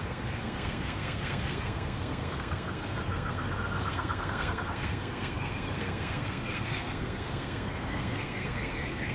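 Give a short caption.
Birds chirping and trilling repeatedly over a steady, high insect drone.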